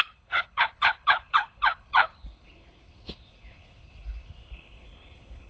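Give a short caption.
Wild turkeys calling.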